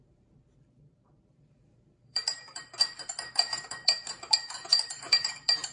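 Two metal spoons stirring sugar-water solutions in drinking glasses, clinking rapidly and repeatedly against the glass, starting a little over two seconds in.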